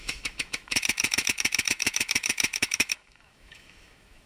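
Paintball markers firing a rapid string of shots, about ten a second, ending about three seconds in, with a few fainter shots before the fast string.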